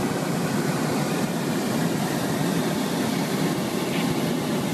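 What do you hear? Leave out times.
Hot air balloon's propane burner firing.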